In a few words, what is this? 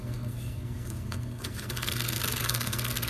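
marker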